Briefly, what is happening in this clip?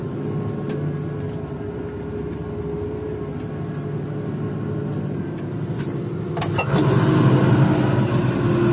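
Tractor engine running steadily.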